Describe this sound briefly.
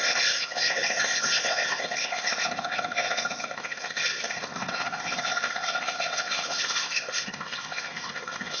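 BCS power tiller running steadily under load with its sugarcane stubble cutter attachment spinning, chopping cane stubble and trash with a continuous rattling clatter over a steady mechanical whine.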